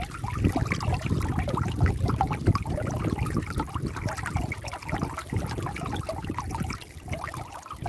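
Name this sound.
stream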